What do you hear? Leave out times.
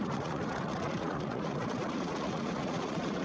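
Steady, loud wind rushing and buffeting a camera microphone that has no foam windscreen, swelling and easing a little at times.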